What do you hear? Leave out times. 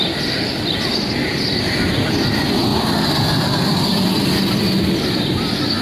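A small hatchback car driving past.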